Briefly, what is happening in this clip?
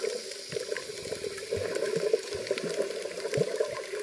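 Underwater sound picked up by a camera in a waterproof housing on a coral reef.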